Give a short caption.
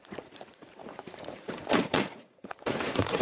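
Gunshots from a multigun competition firearm, fired mostly in quick pairs, about eight in all.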